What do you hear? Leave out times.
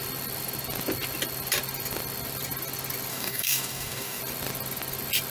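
Scattered light clicks and taps of hand tools and small metal fittings while a hoverboard wheel is mounted on a go-kart frame.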